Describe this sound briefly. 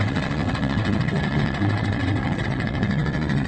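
Caterpillar D6T XL bulldozer's diesel engine running steadily as it pushes and grades dirt, with a low hum and fine regular ticks.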